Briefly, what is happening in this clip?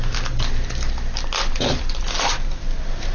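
A jumbo pack of Topps Chrome Update trading cards having its wrapper torn open and crinkled, in a string of short crackling rips.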